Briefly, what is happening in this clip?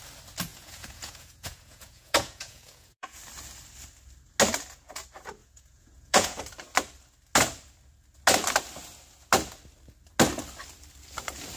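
A blade chopping.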